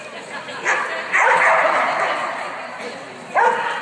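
Dog barking: two quick barks about a second in and another near the end, ringing on in a large indoor hall.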